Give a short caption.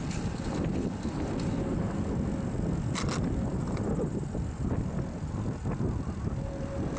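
Wind rumble on the microphone and road noise from a bicycle riding along an asphalt road.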